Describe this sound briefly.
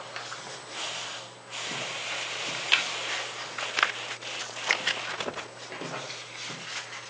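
A sheet of A4 paper being handled and folded on a cutting mat: irregular rustles, swishes and sharp crinkles of paper as it is slid, lifted and creased.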